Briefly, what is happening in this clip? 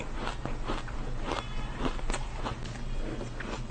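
Close-miked crunching and chewing of soft, frosty shaved ice taken from a spoon, a dense run of irregular crackly crunches, over a steady low hum.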